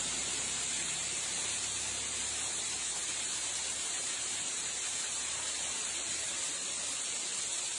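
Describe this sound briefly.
Steady rush of flowing water running and splashing over the ground.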